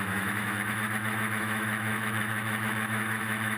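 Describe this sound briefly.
Tricopter's brushless motors and propellers running steadily in flight.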